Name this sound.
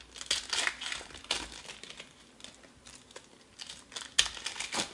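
card pack wrapper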